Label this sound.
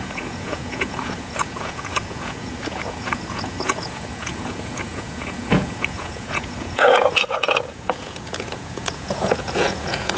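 knife cutting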